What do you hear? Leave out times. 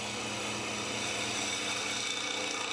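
Wood lathe running while a hand-held turning tool cuts green arbutus, a steady scraping of wood shavings over the lathe's hum.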